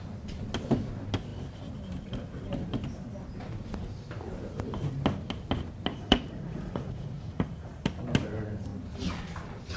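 Chalk writing on a blackboard: a string of sharp, irregularly spaced taps and short scratches.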